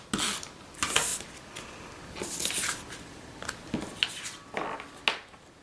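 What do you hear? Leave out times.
Cardstock being handled and slid over a cutting mat.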